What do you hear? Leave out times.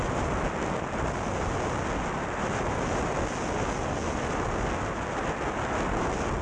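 Freefall wind rushing over the camera microphone during a tandem skydive: a loud, steady rush of noise that briefly drops out a few times.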